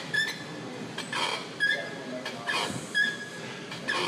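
Leg extension machine squeaking in a steady rhythm, a short high squeak about every second and a half as the weighted pad swings through each rep, with a brief noisy rush between squeaks.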